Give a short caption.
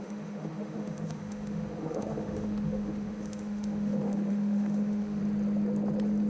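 Boat engine heard underwater: a steady low hum that grows louder.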